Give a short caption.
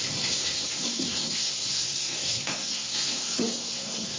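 Kitchen tap running into a metal sink while plates are washed by hand.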